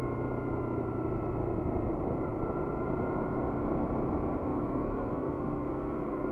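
Yamaha MT naked motorcycle's engine running under way at moderate revs. Its note dips and rises a little through the ride, over the rush of wind and road noise.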